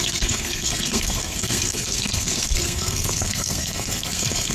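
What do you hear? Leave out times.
Coated chicken cutlets deep-frying in hot oil in a kadai: a steady crackling sizzle with many small pops.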